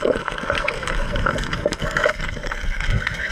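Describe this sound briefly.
Water heard through an underwater camera: muffled bubbling and gurgling that swells and fades in surges, with scattered short clicks throughout.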